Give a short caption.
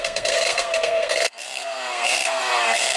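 Dirt bike engine being revved, its pitch climbing and falling again and again.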